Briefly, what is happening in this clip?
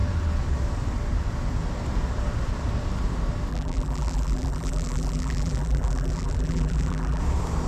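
An SUV drives past close by.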